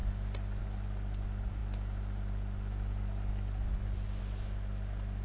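Computer keyboard typing: scattered, irregular key clicks over a steady low electrical hum.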